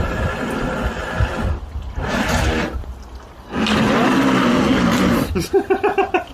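Small electric motor of a radio-controlled model boat whirring in spurts as it is driven across a pool, with water noise. Near the end there is a short run of rapid, evenly spaced pulses.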